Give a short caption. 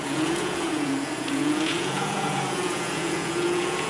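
Cat GP50K LPG counterbalance forklift running, its engine holding a steady pitch while the mast comes down.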